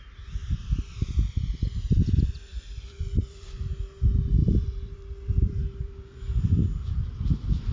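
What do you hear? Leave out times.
Wind buffeting the microphone in irregular low rumbling gusts, over the distant steady drone of the climbing glider's brushless motor and 8x4 folding propeller.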